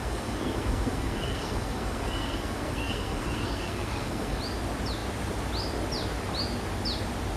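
Brown-throated sunbird (kolibri kelapa) singing: a run of short thin chirps that, from about halfway, alternates with sharp downward-sweeping notes that grow louder toward the end. A steady background hiss runs underneath.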